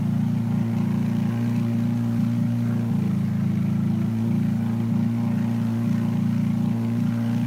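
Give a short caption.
Engine of the towing boat running steadily at constant cruising speed, a low even drone that holds the same pitch throughout.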